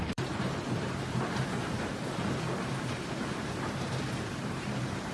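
Stone crushing and washing plant running: a loud, steady wash of machinery noise and moving stone over a low hum, broken sharply once less than half a second in.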